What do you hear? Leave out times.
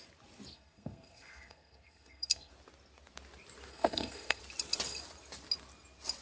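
A thin iron rod working inside a glass bottle: faint, irregular clicks and clinks of metal and small parts against the glass, with a few louder taps now and then.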